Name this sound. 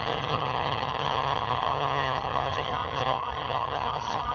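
race car engines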